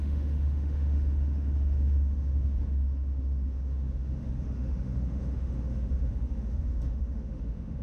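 Steady low rumble of a car driving along a road, heard from inside the moving car. The rumble eases slightly about two and a half seconds in.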